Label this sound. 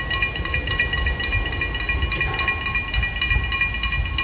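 crossing bell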